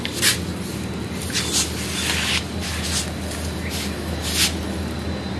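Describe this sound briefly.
Scattered short clicks and scrapes of wire leads and clips being handled at a diesel engine's electric starter, over a steady low hum.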